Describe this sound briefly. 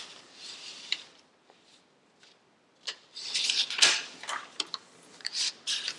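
Sheet of origami paper being folded and creased by hand, rustling and crinkling in two longer stretches. A pause follows.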